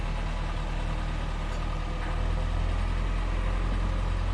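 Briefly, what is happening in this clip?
Heavy diesel engine working hard with a steady low drone that grows a little louder.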